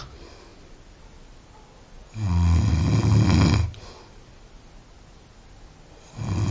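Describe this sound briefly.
A sleeping man snoring.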